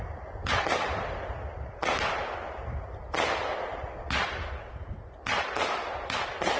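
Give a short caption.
A 7-shot 200-gram consumer firework cake (World Class Fireworks' Bomb Chicka Bomb Bomb) firing.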